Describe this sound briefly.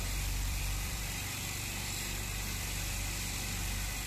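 Electric motor running a buffing wheel on its shaft, with a knife blade held against the spinning wheel to clean it: a low motor hum under a loud, steady rubbing hiss.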